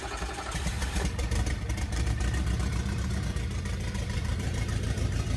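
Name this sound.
car engine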